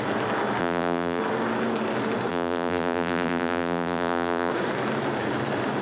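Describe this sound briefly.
Steady drone of race truck engines running, with a faint low engine note held throughout.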